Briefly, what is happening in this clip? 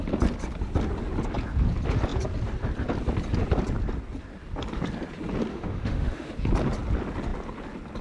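Downhill mountain bike ridden fast down a dirt trail: wind rushing over the microphone, tyres on loose dirt and stones, and many sharp rattles and knocks from the bike over the bumps.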